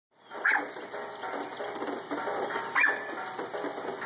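A small dog barking twice, about two seconds apart, at the rain, over the steady hiss of falling rain.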